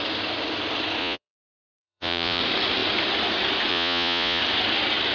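Steady hiss and rumble of busy street traffic, with vehicle engines running in a jam. The sound cuts out to dead silence for almost a second about one and a half seconds in, then returns just as steady.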